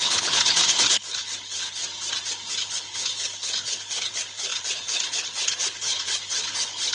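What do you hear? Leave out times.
Electric-motor-driven chaff cutter (toka) running and chopping green fodder fed in by hand: a steady motor hum under a fast, continuous clatter of cuts.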